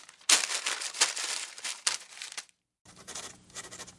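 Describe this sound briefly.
Rapid, dense clattering clicks in three stretches that start and stop abruptly, the last stretch the loudest.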